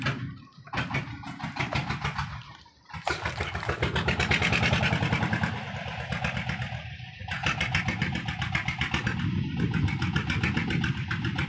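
Small wooden boat's engine running close by with a fast, even chugging. It is quieter and uneven at first, loud and steady from about three seconds in, and it fades near the end.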